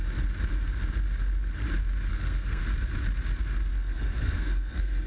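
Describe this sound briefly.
ATV engine running under heavy wind buffeting on the microphone.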